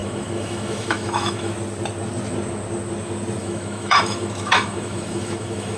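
A hand mixing dry flour in a glass bowl, with light clicks and two sharp clinks against the glass about three and a half and four and a half seconds in, over a faint steady hum.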